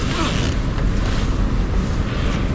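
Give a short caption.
Steady low rumble of a vehicle running, heard from inside its cab.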